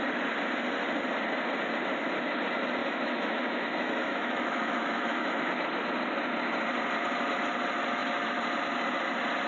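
Firewood processor running steadily, a loud, even mechanical drone with no pauses or separate strikes.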